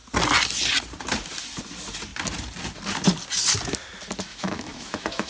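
Irregular footsteps, taps and rustling from someone walking about while carrying the phone, with one louder thump about three seconds in.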